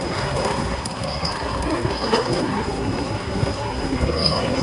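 Motorcycle riding along a road, heard from a helmet-mounted camera: steady engine, wind and road noise.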